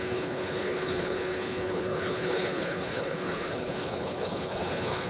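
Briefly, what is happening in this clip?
Airliner jet engines running at low taxi power.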